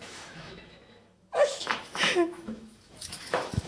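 A woman crying: quiet at first, then sudden sobbing, wailing cries about one and a half seconds in, with more sobs near the end.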